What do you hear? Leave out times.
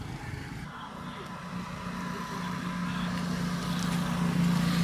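A motor vehicle passing on a nearby road.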